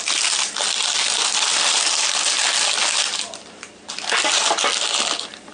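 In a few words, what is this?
paper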